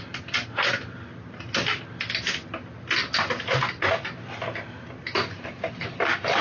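Irregular clicks, knocks and light rattles of plastic and metal as an original Xbox's disc drive and its ribbon cable are handled and pressed down into the open console case.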